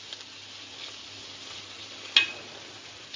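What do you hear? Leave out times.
Wild boar sausage, onion and leek sizzling in a stainless steel pot as white wine cooks off, under a steady hiss.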